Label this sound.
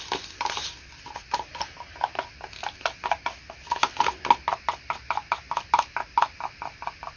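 stirring stick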